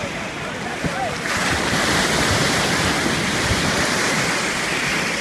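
Sea surf breaking and washing in the shallows, swelling into a loud rush about a second in and easing off near the end.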